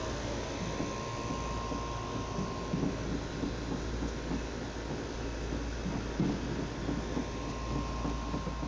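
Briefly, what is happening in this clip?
Outdoor air-conditioning condenser unit running: a steady, unbroken drone with a constant high tone over it.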